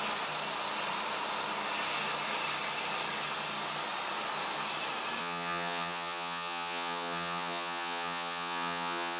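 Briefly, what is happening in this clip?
Portable band sawmill running under load, its gas engine droning steadily while the band blade cuts lengthwise through a large log with a loud, steady hiss.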